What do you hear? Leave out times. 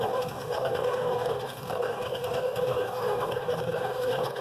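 Scroll saw running steadily, its reciprocating blade cutting rings out of a pine board.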